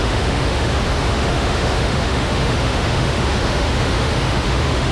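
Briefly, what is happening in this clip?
Steady, loud rush of wind over the microphone of a camera flying aloft, heaviest in a low rumble. No motor tone or separate sounds stand out from it.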